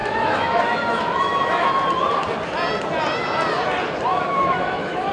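Boxing-arena crowd: several voices calling out and chattering over one another, with drawn-out shouts rising and falling in pitch.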